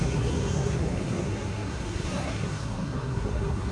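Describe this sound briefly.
Steady low rumble of wind on the microphone and road noise while riding.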